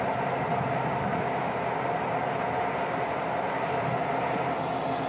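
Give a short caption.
Steady mechanical hum with a few held tones under a hiss, unchanging throughout.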